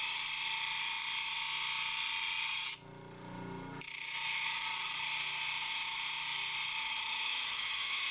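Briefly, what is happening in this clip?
A labradorite slab being ground on a worn, wet 100-grit flat lap wheel: a steady gritty hiss of stone on abrasive over the hum of the lap's motor.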